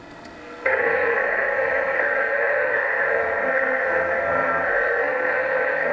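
President HR2510 radio's speaker giving a steady hiss of received static that comes on suddenly about half a second in, with faint steady whistles in it.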